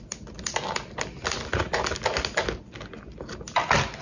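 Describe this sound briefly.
Plastic zip-top bag crinkling and rustling as a raw pork chop is worked into it and smoothed flat.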